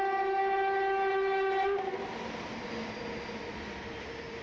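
Freight train locomotive sounding its horn in one long blast that cuts off about two seconds in, followed by the steady noise of loaded open wagons rolling past on the track.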